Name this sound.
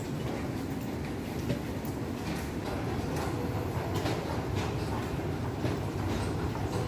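metro station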